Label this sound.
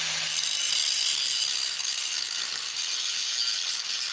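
angle grinder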